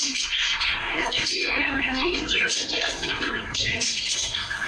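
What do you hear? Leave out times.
A flock of caged canaries chirping and twittering together in a dense, overlapping chorus, with a lower wavering call repeating underneath.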